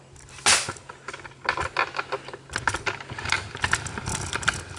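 Handling noise from a handheld camera being moved about: a run of small clicks, taps and rustles, over a faint steady low hum.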